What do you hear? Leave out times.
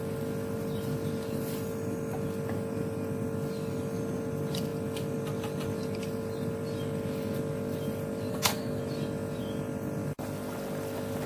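A metal ladle stirring soup in an aluminium wok, clinking against the pan a few times.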